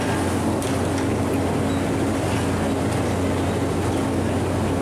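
Steady low roar and hum of a cooking stove's burner under a large kadai, with hot oil sizzling as chegodi rings deep-fry.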